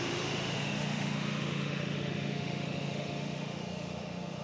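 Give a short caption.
Single-cylinder Tecumseh engine of a Yerf Dog off-road go-kart running steadily at speed as the kart pulls away on gravel. The engine note fades as the kart drives off.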